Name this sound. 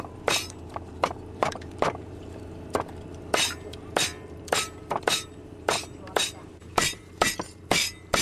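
cleaver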